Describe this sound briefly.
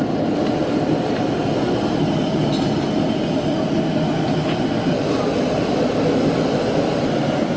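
Steady rumbling hiss of a large pot at a rolling boil over a gas burner.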